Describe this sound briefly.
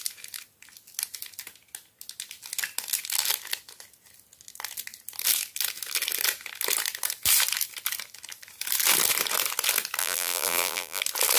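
Foil-lined plastic snack wrappers crinkling and tearing as they are opened by hand. The sound comes in loud bursts.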